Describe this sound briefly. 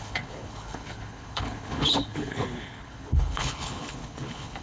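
Handling noise as a sewer inspection camera's push cable is fed into the sewer line: irregular clicks and knocks.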